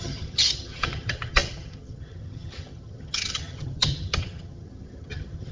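Click-type torque wrench ratcheting and clicking as bolts on a supercharger housing are tightened to 20 ft-lbs. Scattered sharp clicks, some in quick runs of two or three.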